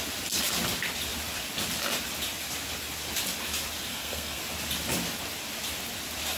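Short scrapes and knocks, four or five of them with the biggest cluster about half a second in, as cats scuffle against an open umbrella's fabric and frame on a tiled floor, over a low steady hum.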